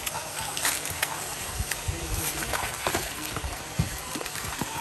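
Water splashing and sloshing in a shallow rocky stream as a dog is washed in it by hand: many small, irregular splashes over the stream's steady running water.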